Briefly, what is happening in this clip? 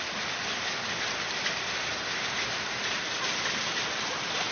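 Hail and heavy rain falling together: a steady, dense hiss of countless small impacts.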